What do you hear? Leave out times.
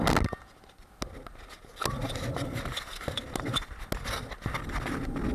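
Bicycle riding on a paved street, heard through a bike-mounted camera: scattered clicks and rattles from the bike and mount.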